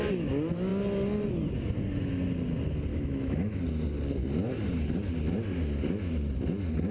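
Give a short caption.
Snowmobile engine running steadily.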